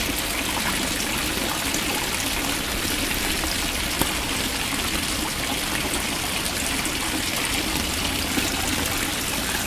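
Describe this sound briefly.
Fountain water splashing and trickling steadily.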